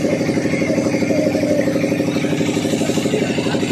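Motorboat engine running steadily with an even, fast pulse.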